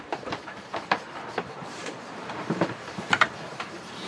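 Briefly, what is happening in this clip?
Irregular light clicks and knocks in a small room.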